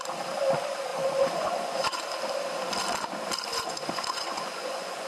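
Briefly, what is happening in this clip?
Steady rushing hiss of water along the hull of a Musto Skiff sailing at speed, with scattered short clicks.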